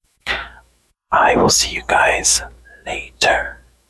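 A man whispering close to the microphone: a few short whispered phrases with sharp s-sounds, then quiet near the end.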